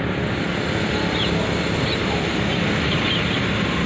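Passenger train coaches rolling slowly past on the rails with a steady rumble of wheels. From about one and a half seconds in, a few short, falling high-pitched chirps sound over it.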